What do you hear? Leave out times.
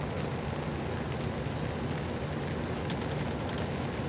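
Low, steady drone of large ships' engines running at the quay.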